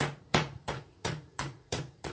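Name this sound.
meat mallet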